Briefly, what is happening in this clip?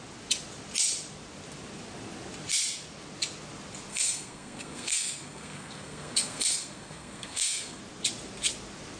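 Boker Plus Griploc folding knife being opened and closed by hand.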